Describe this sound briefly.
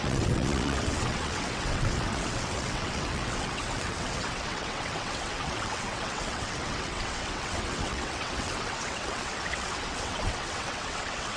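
Steady rain with low rolling rumbles of thunder.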